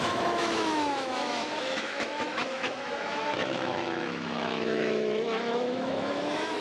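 Formula 1 cars' 1.6-litre V6 turbo-hybrid engines running at speed on the circuit. The engine note falls in pitch, dips low around the middle, climbs again, then falls near the end.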